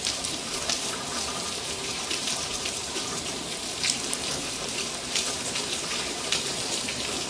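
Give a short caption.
Steady rain falling, with scattered individual drops ticking sharply close by.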